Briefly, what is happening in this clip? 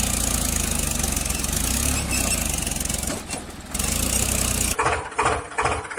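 An engine running throughout.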